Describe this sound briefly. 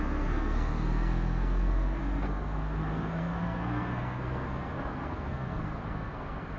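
Street traffic. A motor vehicle passes close by.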